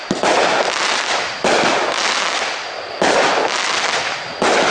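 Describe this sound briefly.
A 36-shot, 200-gram consumer fireworks cake firing shot after shot.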